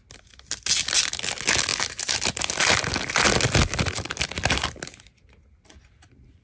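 Foil trading card pack torn open and crinkled by hand: a burst of tearing and crackling wrapper that starts about half a second in and lasts some four seconds.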